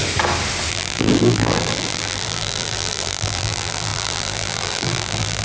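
Food frying in hot oil in a pan, sizzling steadily, with two sharp clicks between a half and one and a half seconds in.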